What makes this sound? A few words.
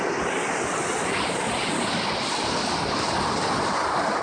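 ocean surf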